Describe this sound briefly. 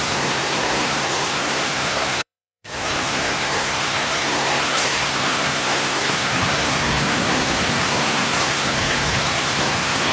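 Steady rain, an even hiss with a few sharper single drop ticks.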